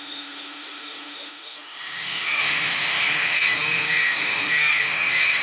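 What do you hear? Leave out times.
Angle grinder with an abrasive disc grinding a steel knife blank: a steady motor whine under the harsh hiss of the disc on steel.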